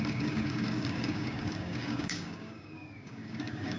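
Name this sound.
handling clicks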